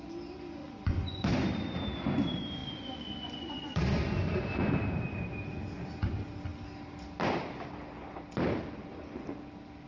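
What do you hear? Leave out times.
Aerial firework shells bursting: about eight sharp bangs at irregular intervals, several trailed by crackling and echo.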